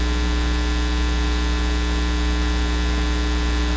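Steady electrical mains hum: a low, unchanging buzz with a ladder of higher overtones above it, and nothing else.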